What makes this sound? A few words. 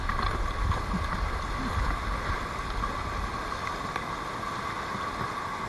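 river water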